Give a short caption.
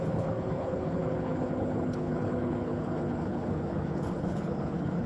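Scania bus's diesel engine heard from inside the saloon.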